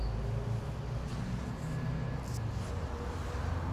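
A motor vehicle's engine running: a steady low rumble with an even hum.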